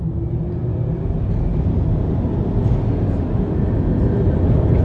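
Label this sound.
drone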